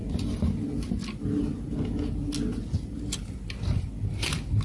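Scattered light clicks and knocks of plastic gears and metal parts being handled and fitted in a dot matrix printer's carriage and timing-belt mechanism, with one sharper click about four and a half seconds in.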